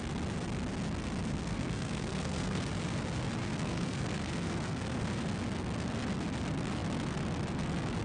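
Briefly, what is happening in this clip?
Delta IV Heavy rocket's three RS-68A main engines at liftoff and climb-out.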